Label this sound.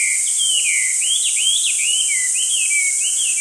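bird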